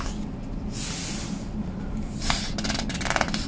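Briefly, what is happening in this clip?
Paper pages of a book being handled and turned: soft paper rubbing and sliding with a few light ticks.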